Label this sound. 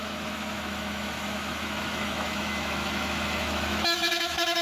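truck horn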